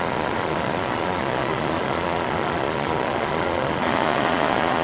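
Fire engine's pump engine running steadily under a broad rushing noise. About three and a half seconds in, the sound shifts abruptly and becomes brighter and slightly louder.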